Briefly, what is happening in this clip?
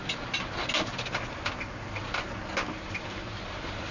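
Inside the cab of a 1979 Ford F250 pickup at low speed: the engine runs with a low rumble. Scattered sharp clicks and rattles come from the cab.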